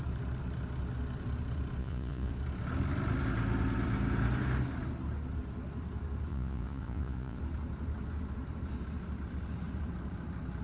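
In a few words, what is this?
boat engine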